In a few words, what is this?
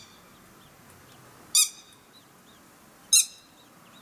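lapwing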